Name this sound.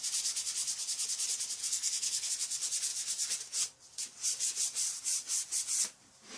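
sandpaper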